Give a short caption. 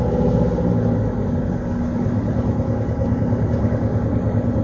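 A boat's engine running steadily.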